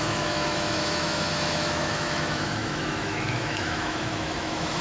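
Tormach PCNC 1100 CNC mill running, its spindle driving a flat end mill through a roughing waterline pass in 6061 aluminum: a steady machining whir with faint rising and falling tones. A single sharp click about three seconds in.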